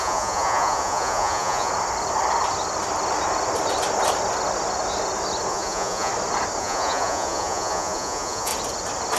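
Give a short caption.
Steady high chirring of crickets and other insects, with a handful of short sharp clicks from metal nest-box parts and bolts being handled and fastened.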